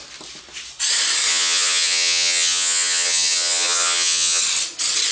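Aerosol cleaner hissing as it is sprayed onto a new brake disc to wash off the rust-protectant coating: a steady spray starting about half a second in, a brief break near the end, then spraying again.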